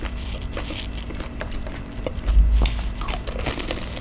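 Close chewing and crunching of crispy fried galunggong (mackerel scad): a scatter of small crisp clicks and crackles.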